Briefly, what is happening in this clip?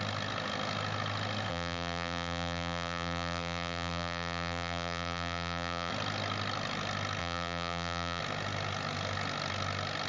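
Belarus 510 tractor's diesel engine running steadily while driving a wheat thresher, the engine and the thresher's machinery making one continuous mechanical drone.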